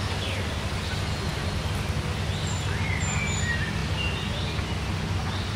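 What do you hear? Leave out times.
Steady low hum of outdoor background noise.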